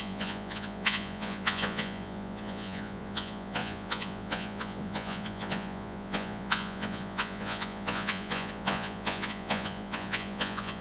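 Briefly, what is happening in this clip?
Two steel spatulas chopping and scraping ice-cream mix on the frozen steel plate of a rolled-ice-cream machine.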